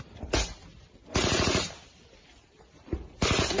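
Automatic gunfire at close range: a single sharp shot about half a second in, then a short rapid burst about one and a half seconds in, and another burst of several shots near the end.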